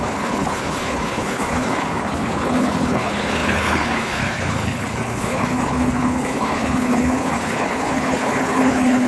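Heavily loaded truck's diesel engine running steadily under load as it climbs a steep grade, with a brief hiss about three and a half seconds in.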